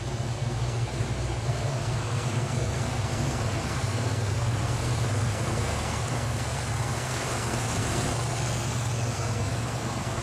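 Carbureted 350 cubic-inch small-block V8 in a 1966 Chevy II Nova running steadily as the car drives slowly past. The sound cuts off suddenly near the end.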